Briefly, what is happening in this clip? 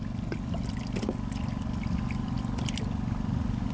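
A small engine running steadily at an even speed.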